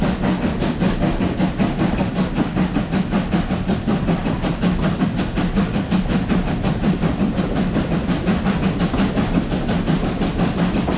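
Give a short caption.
Steam locomotive Wightwick Hall, a GWR 4-6-0 Modified Hall, chuffing as it pulls away, heard from the carriage just behind its tender.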